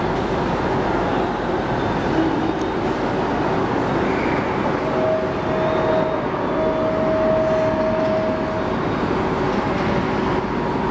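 Concarril NS-88 metro train approaching through the tunnel toward the platform, a steady loud rumble that echoes off the tunnel walls. A steady whine is held for a few seconds midway through.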